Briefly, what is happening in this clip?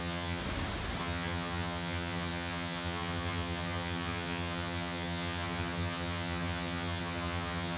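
Waterfall rushing: a steady, even roar of falling water with no breaks.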